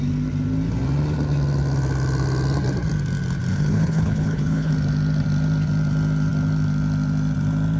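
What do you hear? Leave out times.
A vehicle engine running steadily.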